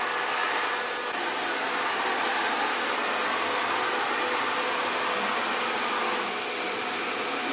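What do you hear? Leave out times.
Multi-spindle CNC wood-carving router running.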